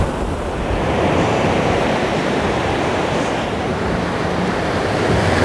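Surf: small waves washing up onto a sandy beach, a steady rushing hiss that swells a little after about a second.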